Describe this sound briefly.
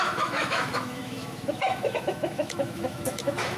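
A chicken clucking.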